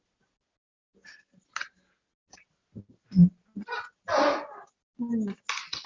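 A person breathing and sighing, with a few small clicks and a single low thump about three and a half seconds in. A long breathy sigh comes near the end.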